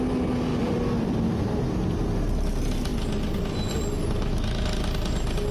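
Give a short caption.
Volvo B7TL double-decker bus's engine and cooling fan heard from the lower deck while the bus is moving.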